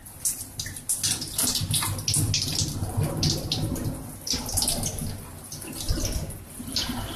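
Water running from a gooseneck tap into a stainless steel scrub sink, splashing irregularly as hands and forearms are rinsed under the stream.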